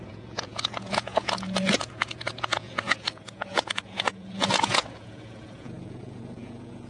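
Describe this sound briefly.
Plastic toy water gun cracking and crunching under a car tyre.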